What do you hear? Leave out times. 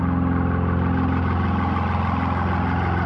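Hammond organ holding a long, steady low chord.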